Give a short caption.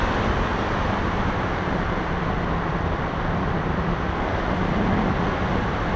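Rushing wind noise from airflow over the onboard microphone of a Max 1500 motor glider in flight.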